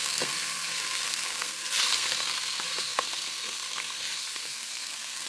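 Sage grouse pieces sizzling as they brown in hot bacon fat in an enamelled Dutch oven, with a few light clicks from a wooden spatula turning them. The sizzle grows louder about one and a half seconds in.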